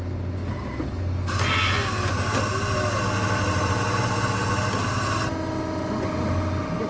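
Franke A800 automatic coffee machine making a café latte: a loud, high whirring starts about a second in and stops suddenly about four seconds later, giving way to a lower steady hum from the machine.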